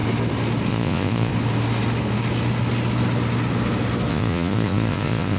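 Mahindra 585 XP Plus tractor's four-cylinder diesel engine running steadily as the tractor drives along the road, heard from the driver's seat.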